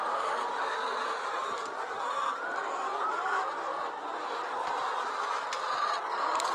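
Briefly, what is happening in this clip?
A large flock of laying hens clucking and chattering steadily in a crowded hen house.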